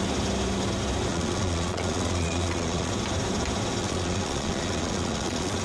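Steady background hum and hiss with a few sharp clicks, the loudest about one and a half seconds in.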